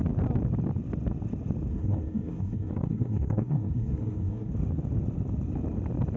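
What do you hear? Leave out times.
Wind buffeting the microphone: a loud, dense, gusting low rumble.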